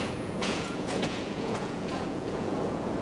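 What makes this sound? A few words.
elevator door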